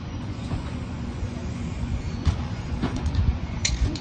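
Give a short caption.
Aerosol spray-paint can hissing in short sprays, over a steady low rumble.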